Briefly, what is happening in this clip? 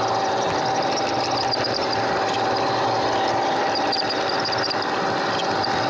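Garden railway train running along the track: its small electric motor and gearing give a steady whine over a rushing rattle of wheels on rails, heard close up from on board, with scattered short high chirps.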